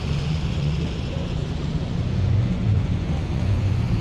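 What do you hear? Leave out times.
City buses and street traffic: engines running with a steady low hum over road noise.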